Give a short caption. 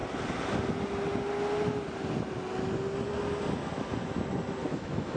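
Widebody jet airliner's engines running at high power on the runway: a heavy, steady rumbling noise with a held whine, buffeted by wind on the microphone.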